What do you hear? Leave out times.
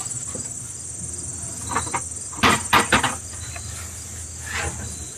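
Scattered faint clicks and knocks from hands working wire and small tools.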